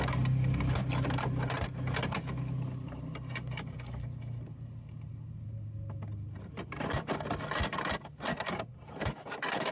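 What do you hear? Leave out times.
Plastic toy garbage truck worked by hand: rapid clicking, clattering and rattling of its plastic hopper parts and the small toy trash inside.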